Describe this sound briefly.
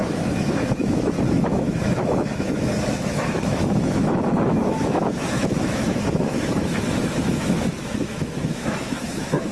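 Steam train passing slowly at close range.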